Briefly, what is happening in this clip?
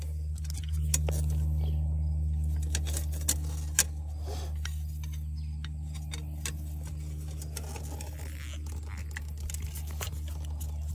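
Scattered metallic clicks and light clatter from a lever-type tubing bender working a length of quarter-inch steel fuel line, over a steady low hum.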